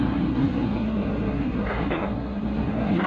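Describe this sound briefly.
Excavator diesel engine running steadily with its hydraulics working, heard from inside the cab.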